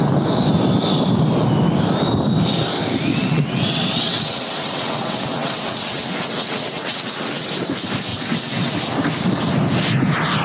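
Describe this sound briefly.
A model jet's 90 mm electric ducted fan (WeMoTec Midi Evo on a HET 700-68 brushless motor) whines at high pitch.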